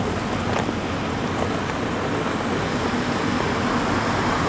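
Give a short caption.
Steady street traffic noise, cars running on the road alongside, with a few faint ticks on top.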